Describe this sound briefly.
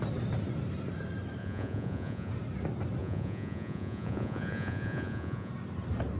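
Aerial fireworks display.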